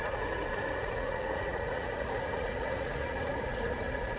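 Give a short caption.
Steady mechanical hum, several constant tones over a noisy background.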